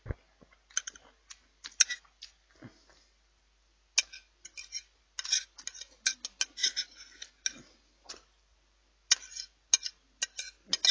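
Metal knife and fork clinking and scraping against a china plate while cutting meat, in irregular clusters of quick sharp clicks with short pauses between them.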